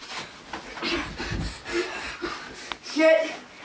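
A short scuffle between people on a carpeted floor: irregular shuffling and rustling, with a dull thud about halfway through as one of them goes down.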